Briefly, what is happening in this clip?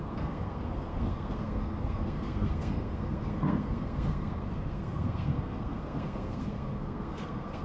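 Electric tram running, heard from inside the passenger cabin.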